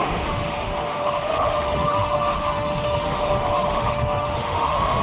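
ePropulsion electric outboard motor running at full throttle, a quiet, steady whine at one pitch over an even rush of noise.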